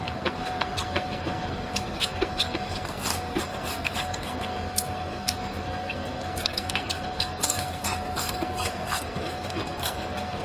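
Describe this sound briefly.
Close-miked chewing of food, with many irregular sharp clicks and crackles from the mouth, over a steady background hum.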